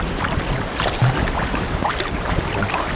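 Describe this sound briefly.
Water splashing and sloshing around a canoe under way at sea, with wind buffeting the microphone.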